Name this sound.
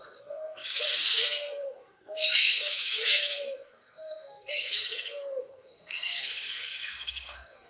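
bird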